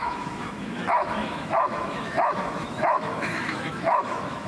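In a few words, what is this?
dog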